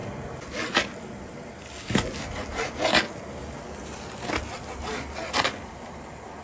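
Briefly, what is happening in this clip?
Knife slicing meat into thin strips on a cutting board.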